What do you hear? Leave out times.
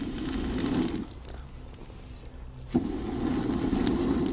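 A person blowing hard into an offset smoker's firebox to get freshly added lump charcoal burning.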